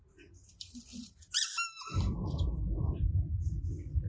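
A rubber squeeze toy squeaks once, loud and high-pitched, about one and a half seconds in. Low rustling handling noise follows.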